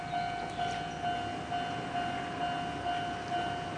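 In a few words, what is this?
crossing bell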